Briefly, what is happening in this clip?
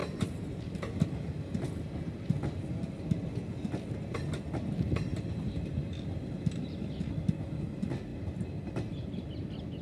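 Passenger train coaches rolling past, wheels clattering over the rail joints: a steady rumble broken by irregular sharp clicks.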